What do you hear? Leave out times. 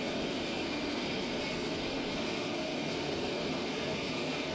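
Loudspeaker noise standing in for a fan, radiating through a duct fitted with an empty expansion chamber.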